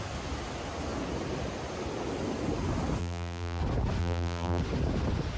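Category 4 hurricane wind and driving rain, a loud steady rush of noise. Two hard gusts buffet the microphone about three and a half and four and a half seconds in.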